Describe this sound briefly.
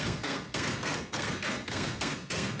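Step team stepping in unison.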